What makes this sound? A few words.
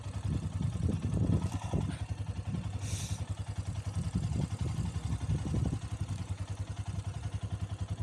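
motorcycle engine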